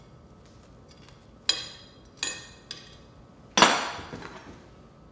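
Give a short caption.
Metal serving utensils clinking against plates and serving dishes: a couple of light taps.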